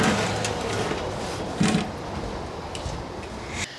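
A clear plastic food-safe container full of brine being handled: a sharp knock just after the start and a duller thump a little before two seconds, over faint background noise that fades away.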